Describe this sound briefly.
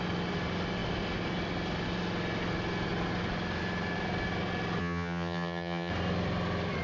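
HMT 6522 tractor's diesel engine running hard under load as it drags a disc harrow through soft soil.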